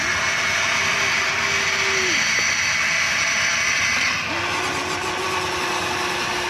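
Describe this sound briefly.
Small electric gear motors of a Huina radio-controlled toy excavator whining as it drives on its tracks and swings and moves its arm.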